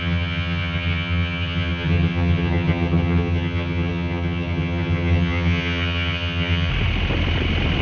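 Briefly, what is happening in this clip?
GS adventure motorcycle's engine running steadily under way, with tyre noise on a dirt and gravel road.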